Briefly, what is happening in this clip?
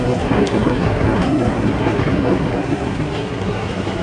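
Steady rushing noise of wind buffeting the microphone and flowing water on the Colorado River, heard from a packraft, with a few sharp clicks scattered through it.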